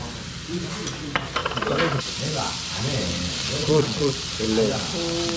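Samgyeopsal pork belly and garlic sizzling on a tabletop grill. A brief clatter comes about one and a half seconds in, and then the sizzle sets in strongly.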